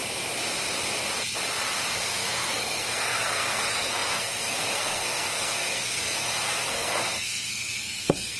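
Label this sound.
airbrush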